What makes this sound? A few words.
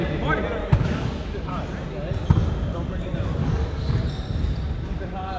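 basketball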